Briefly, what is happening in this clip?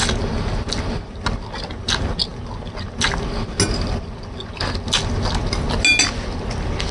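Close-up eating sounds: spaghetti being slurped and chewed, with many small wet mouth clicks, and a fork clinking on the bowl.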